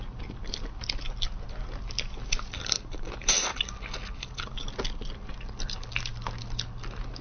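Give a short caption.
Crayfish shells cracked and peeled by hand and the meat bitten and chewed close to the microphone: a string of short cracks and clicks, with a few louder cracks, over a low steady hum.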